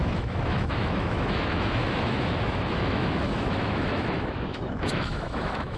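Skis sliding and crunching through a thick layer of dry fallen leaves, a steady rushing noise with heavy wind buffeting on the action camera's microphone. It eases briefly about four and a half seconds in.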